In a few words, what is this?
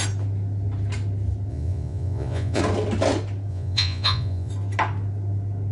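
kitchen utensils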